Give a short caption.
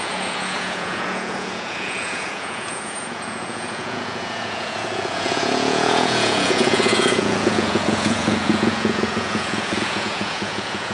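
Road traffic passing close by.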